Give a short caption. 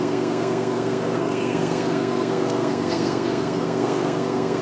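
Domestic cat purring steadily while being stroked, a continuous close-up rumble.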